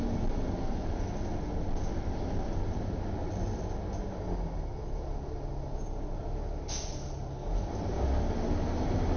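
Interior running noise of a Gillig Advantage transit bus: its Cummins ISM diesel engine and road rumble. The sound eases off for a few seconds, a short hiss of air comes about six and a half seconds in, and then the engine pulls harder again.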